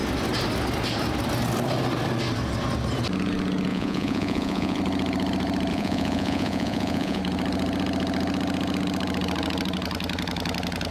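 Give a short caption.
Vehicle engine noise.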